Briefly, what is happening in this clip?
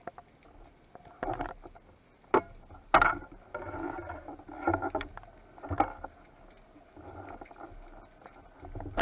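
Underwater handling noise as a speared fish is hauled in on the speargun: irregular scraping and rustling against the camera housing, broken by a few sharp knocks.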